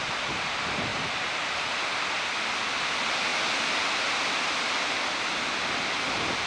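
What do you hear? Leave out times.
Lingering wind of a passing tropical storm rushing steadily through the trees.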